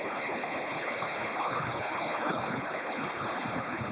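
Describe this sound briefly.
Ocean surf breaking over rocks and a cobble shore.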